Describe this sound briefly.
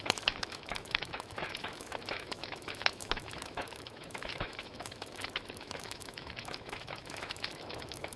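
Wood fire crackling: irregular sharp snaps and pops over a soft steady hiss, with a few louder pops.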